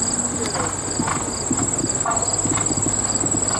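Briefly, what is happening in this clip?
Horse cantering on a sand arena.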